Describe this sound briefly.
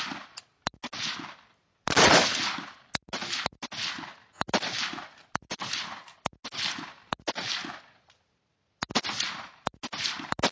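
Rifle gunfire from several shooters on a firing line during a timed rapid-fire string. Sharp reports come in irregular clusters, often overlapping, each ringing out briefly.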